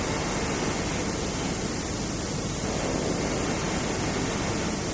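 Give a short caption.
Steady, even hiss with nothing else standing out: the background noise of an old camcorder recording.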